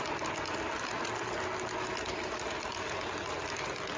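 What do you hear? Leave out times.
O gauge model freight train rolling past on its track: a steady rumble from the metal wheels, with fast irregular clicking as the cars pass over the rail joints, slowly fading as the train moves away.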